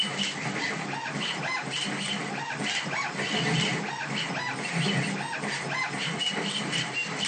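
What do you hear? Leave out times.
Four stepper motors of mixed sizes, a size 34 5 A motor, a 3 A motor and two 0.7 A motors, are driven by a KStep microstepping driver through a G-code program.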